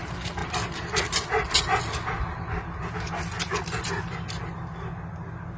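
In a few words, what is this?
puppy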